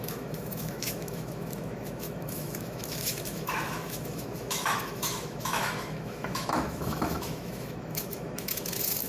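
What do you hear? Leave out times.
Kitchen knife and gloved hands working over a cutting board: scattered knocks, taps and scrapes as vegetables are handled and an onion is peeled, over a steady low hum.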